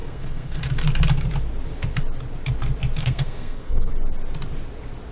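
Typing on a computer keyboard: a quick run of keystrokes as a login user ID and password are entered, with a louder stretch about three and a half seconds in.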